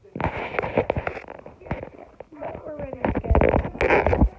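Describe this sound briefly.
Indistinct voices, a toddler's among them, with no clear words.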